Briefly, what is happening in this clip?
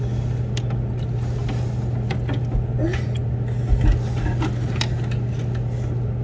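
Scattered small clicks, taps and squishes of a turkey baster and the plastic-and-styrofoam incubator being handled as water is squirted into the incubator's water channels, over a steady low hum.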